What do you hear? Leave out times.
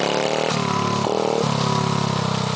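Small pit bike engine revving hard as it pulls away, its pitch climbing again and again with short breaks at the gear changes.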